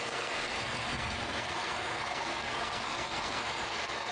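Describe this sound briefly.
Toyota 1ZZ-FE 1.8-litre four-cylinder engine idling steadily, heard with the hood open.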